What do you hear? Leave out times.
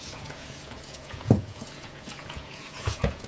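Jack Russell terriers and a Staffordshire bull terrier play-fighting: low, rough growls and panting, with scattered sharp knocks and scuffles from the tussle.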